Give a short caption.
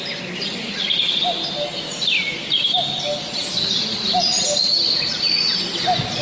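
Birds chirping and twittering with quick, high, falling notes over faint outdoor background noise.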